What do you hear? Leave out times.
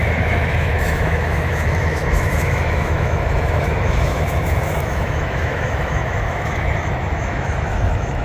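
Steady outdoor background in an open field.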